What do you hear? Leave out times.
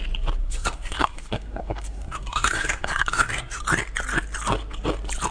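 Clear ice cubes being bitten and chewed, a dense run of sharp cracks and crunches that comes in repeated bouts as each piece is broken up between the teeth.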